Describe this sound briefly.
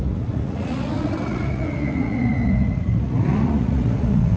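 Car engines revved again and again, each rev rising and falling in pitch.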